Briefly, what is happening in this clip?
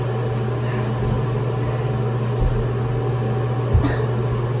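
A steady low mechanical hum, heard in a small bathroom.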